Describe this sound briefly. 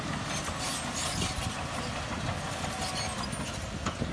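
Crawler bulldozer at work: its diesel engine running steadily under load while its steel tracks clank and squeal, with scattered sharp metallic clicks.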